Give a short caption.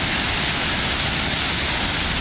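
Ocean surf breaking and washing up the beach: a steady, unbroken wash of waves.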